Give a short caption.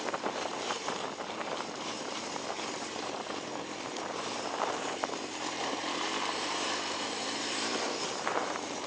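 Honda 250EX ATV's single-cylinder four-stroke engine running under way over a rocky dirt trail.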